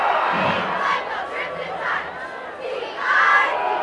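Football crowd cheering and shouting after a touchdown, many voices at once, with a louder surge of shouts about three and a half seconds in.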